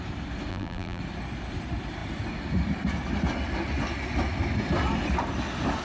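A 7000-series streetcar passing close by: a low rumble that grows, then wheels clacking over the rail joints several times from about halfway through.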